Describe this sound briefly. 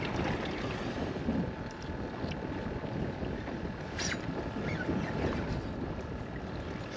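Choppy water slapping against the hull of a small center-console fishing boat, with wind buffeting the microphone.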